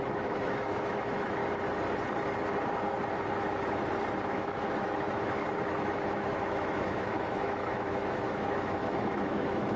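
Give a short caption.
Cessna 172's piston engine and propeller running steadily, heard from inside the cockpit as a loud, even drone with a constant hum while the plane rolls along the runway.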